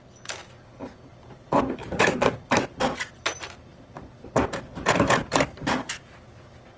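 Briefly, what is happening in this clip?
Hand pop-rivet gun setting pop rivets through a RAM mount base into a kayak hull: a run of sharp clicks and snaps as the handles are squeezed and each rivet's mandrel is pulled and breaks off. The clicks come in several clusters with short pauses between, one rivet after another.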